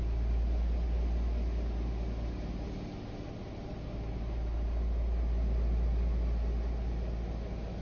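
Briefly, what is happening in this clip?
A fishing boat's engine running steadily under way, a loud low drone, with the rush of wind and churning water over it that swells and eases a couple of times.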